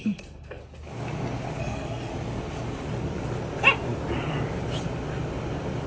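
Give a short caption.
Puppies whimpering and yipping.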